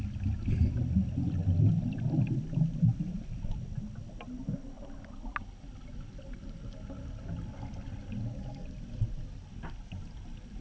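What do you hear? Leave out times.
Scuba regulator breathing heard through an underwater camera housing.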